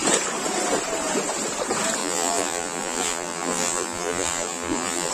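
Steady outdoor noise, like wind on the microphone, with a thin high hiss and faint, distant voices of people talking.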